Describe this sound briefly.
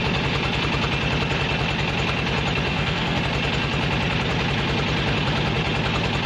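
A boat's engine running steadily while under way, with an even, rapid low pulsing that holds constant throughout.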